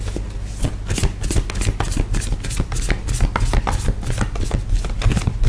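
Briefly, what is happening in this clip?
A deck of oracle cards being shuffled by hand.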